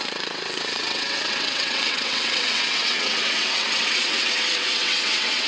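US Coast Guard MH-65 Dolphin helicopter flying low overhead, its rotor chop and turbine whine steady and growing louder from about a second in as it comes close.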